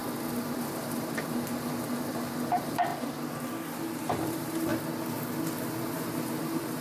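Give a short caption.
Vegetables and egg stir-frying in a steel wok: a steady sizzle, with a wooden spatula stirring and scraping against the pan.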